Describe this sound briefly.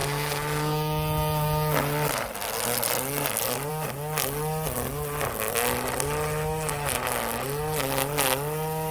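Battery-powered string trimmer running, its electric motor and spinning line whining steadily as it cuts grass along the edge.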